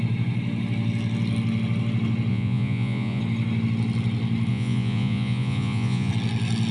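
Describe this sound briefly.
Rice combine harvester's diesel engine running steadily under load as the machine cuts and threshes rice, a constant loud drone with the clatter of the working machinery.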